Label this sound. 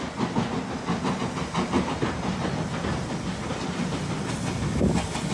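steam train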